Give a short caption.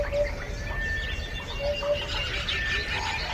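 Many birds chirping and calling together.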